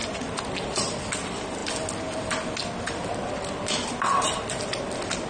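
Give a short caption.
Pestle grinding and knocking in a stone mortar (cobek), a run of scraping taps as fried tomato is worked into the chilli paste.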